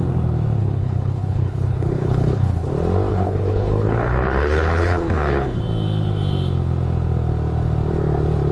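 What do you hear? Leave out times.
Yamaha R15 V3's single-cylinder engine through an aftermarket Akrapovic exhaust, running while riding, its pitch climbing and falling a couple of times as the throttle is opened and closed.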